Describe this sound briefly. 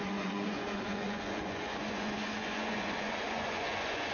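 PKP Intercity EP09 electric locomotive approaching with a passenger train.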